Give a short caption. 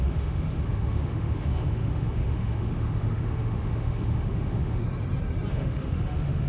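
Steady low rumble of a car's engine and tyres heard from inside the cabin while driving.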